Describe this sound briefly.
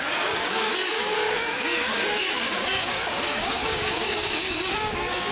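Several 1/8-scale nitro RC off-road cars racing together. Their small glow engines scream and keep rising and falling in pitch as they accelerate and back off through the corners.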